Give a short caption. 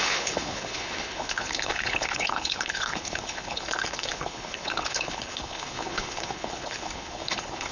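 Milk poured from a small paper carton into a metal camp pot, with light clicks and rustles of handling.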